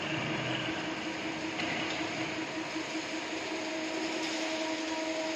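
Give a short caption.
Chain-link mesh weaving machine running: a steady mechanical din with a constant hum.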